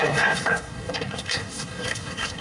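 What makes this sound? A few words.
caliper bracket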